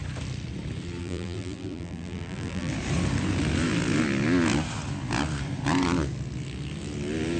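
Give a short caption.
Several motocross bikes revving hard around a dirt track, their engine pitch rising and falling again and again with the throttle and gear changes.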